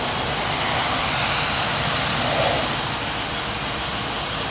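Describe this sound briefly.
2007 Ford Crown Victoria Police Interceptor's 4.6-litre V8 idling, a steady even noise with no siren.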